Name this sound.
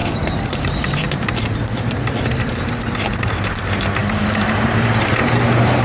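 vehicle engine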